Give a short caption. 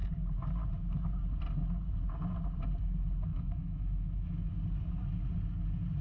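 Volkswagen Golf Mk2 driving over a rough off-road track: a steady, loud low rumble of engine and running gear, with occasional short knocks and rattles.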